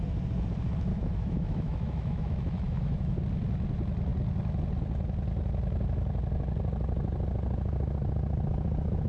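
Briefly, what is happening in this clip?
Harley-Davidson Sportster S V-twin engine running steadily while the motorcycle is under way, with wind rushing over the microphone.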